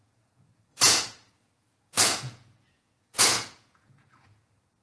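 Dry twigs being cut: three sharp cracks about a second and a quarter apart, each dying away quickly.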